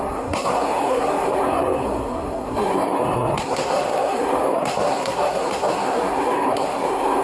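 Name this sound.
handgun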